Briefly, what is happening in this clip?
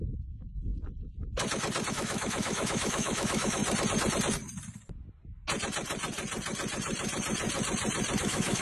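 Belt-fed heavy machine gun firing two long bursts of rapid automatic fire.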